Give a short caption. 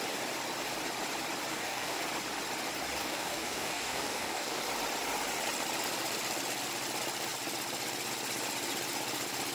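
ARER YHUT-48-1(90) sleeve braiding machine running.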